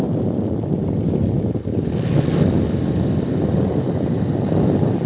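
Motorcycle on the move, recorded on a phone: steady wind rumble on the microphone over the engine and road noise, with a short hiss about two seconds in.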